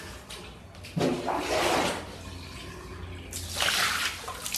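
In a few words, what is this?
water splash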